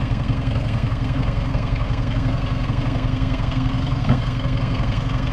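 Off-road 4x4's engine idling steadily, with one short knock about four seconds in.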